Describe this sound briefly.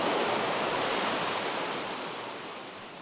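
Ocean surf.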